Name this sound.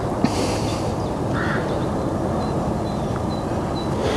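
bird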